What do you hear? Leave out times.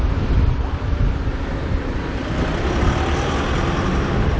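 Street traffic noise with a vehicle engine passing.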